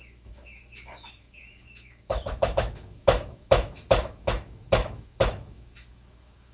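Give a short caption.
Countertop blender run in short bursts on a thick frozen-fruit smoothie, between clicks and knocks of the jar and lid being handled.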